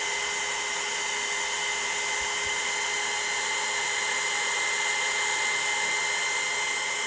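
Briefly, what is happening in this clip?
Crelando heat gun running steadily, a blowing hiss with a high whine, melting embossing powder into a raised plastic-like layer.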